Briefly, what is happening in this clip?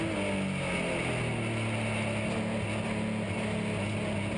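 Porsche 996 GT3 Cup's naturally aspirated flat-six heard from inside the stripped cockpit.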